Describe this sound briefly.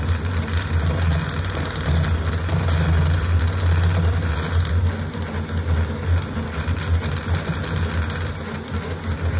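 Custom CoreXY 3D printer printing at high speed (600 mm/s, 80k acceleration): the stepper motors and belts buzz and chatter through constant rapid direction changes, over a steady high hiss.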